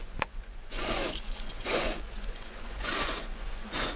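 Metal detector being swept over bedrock, with four short scraping swishes about a second apart as it rubs the rock, over a steady low rumble.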